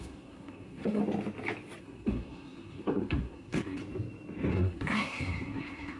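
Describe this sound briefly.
Laundry handled at a front-loading washing machine: scattered light knocks and clicks.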